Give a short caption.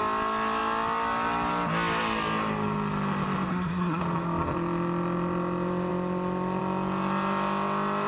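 Ministock race car's four-cylinder engine, a Fox-body Mustang LX notchback, heard from inside the cockpit under race load.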